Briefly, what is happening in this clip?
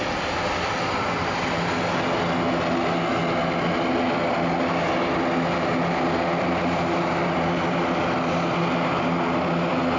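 Aircraft engines running with a steady rush of noise.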